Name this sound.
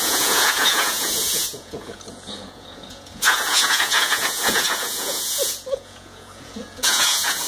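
air blow gun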